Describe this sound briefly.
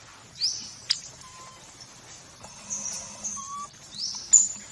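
A bird calling in the forest: about five short, high-pitched rising chirps spaced irregularly, with a couple of sharp clicks between them.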